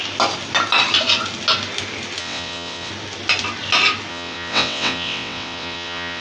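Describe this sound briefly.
A spoon scraping and clicking in a metal pot of fried masala paste.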